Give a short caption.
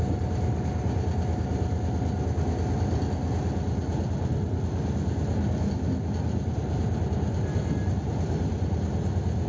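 Diesel locomotive engine running steadily with a low throb as the train rolls slowly along the track.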